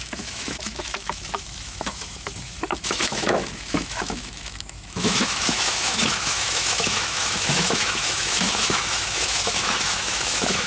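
Gloved hands tossing and squeezing raw bean sprouts and chopped red bell pepper in a steel bowl, with the plastic gloves crinkling. The first seconds hold scattered rustles and clicks; about five seconds in the mixing turns into a steady, dense wet crackling.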